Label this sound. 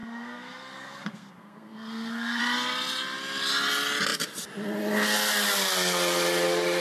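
car engine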